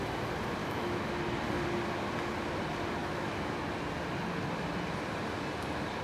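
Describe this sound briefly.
Steady hum of city traffic.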